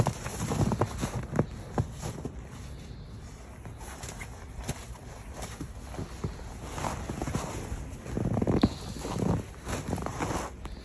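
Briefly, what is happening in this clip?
Footsteps crunching in packed, trampled snow.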